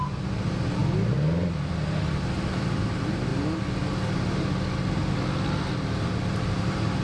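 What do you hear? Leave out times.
Suzuki GSX1300R Hayabusa's inline-four engine revving up and dropping back again and again as the motorcycle accelerates and brakes through a tight cone course.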